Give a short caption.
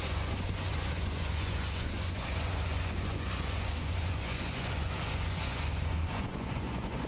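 Pressure washer running: a steady engine drone under the loud hiss of the high-pressure spray hitting the truck.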